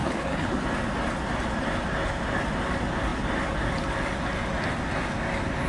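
Captrain class 232 'Ludmilla' diesel locomotive running steadily as it creeps forward at shunting speed, its Kolomna V16 diesel giving an even rumble with a faint steady hum over it.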